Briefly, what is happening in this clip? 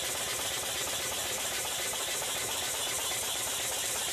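20 HP double-acting V-twin steam engine running steadily on steam, a fast, even beat of its strokes with a constant hiss of steam.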